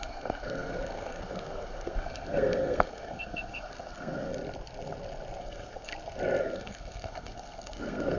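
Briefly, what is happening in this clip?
Underwater sound through a submerged camera's housing.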